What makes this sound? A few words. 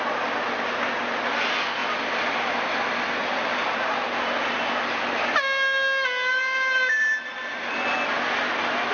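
horn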